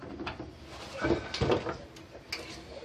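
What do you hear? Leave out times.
Handling noises: a few irregular knocks and rustles as a hand works on the TV's sheet-metal backlight panel.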